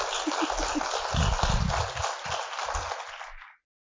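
Audience applauding at the end of a talk, cut off suddenly near the end.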